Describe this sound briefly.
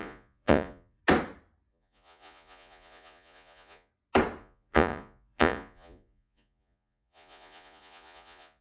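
Cake pans full of batter being slid and shaken around on a countertop with a scraping rasp.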